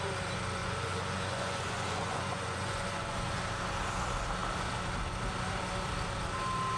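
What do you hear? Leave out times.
Cat D6K2 bulldozer working: a steady diesel engine drone under a whine that slowly rises and falls in pitch.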